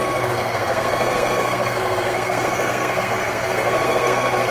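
Usha Janome Wonder Stitch Plus electric sewing machine running steadily under its foot pedal, sewing a close zigzag stitch with the stitch length turned down.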